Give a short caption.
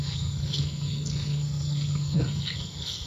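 Footsteps on a wet dirt forest track, as irregular soft knocks.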